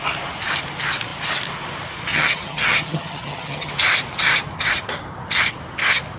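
Aerosol spray-paint can hissing in a dozen or so short bursts, each a fraction of a second long, misting pink paint onto a plastic blaster shell.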